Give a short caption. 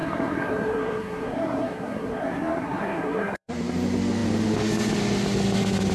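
Motorcycles riding through a hairpin bend. Several engine notes slide down and back up as the bikes slow for the curve and accelerate out.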